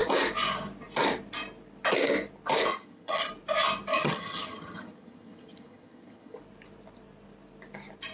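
A small fork clattering and knocking against a toddler's tableware, a string of short sharp knocks over about five seconds, then it stops.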